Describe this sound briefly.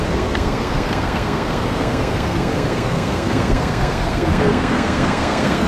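A waterfall rushing steadily, running full with monsoon water.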